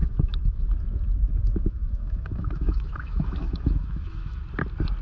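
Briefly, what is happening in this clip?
Water sloshing and lapping against a camera held half-submerged at the waterline, with a steady low rumble and many small splashes and clicks.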